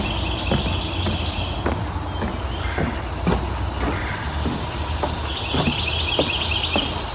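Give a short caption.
Steady high-pitched chorus of insects in a wooded wetland, with soft, regular footsteps on a wooden boardwalk.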